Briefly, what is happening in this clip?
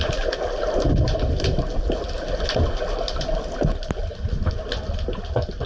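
Underwater reef ambience full of fine crackling from small fish grazing on the rocks, mullet and small wrasse, with louder sharp clicks scattered through it from ballan wrasse crunching shellfish.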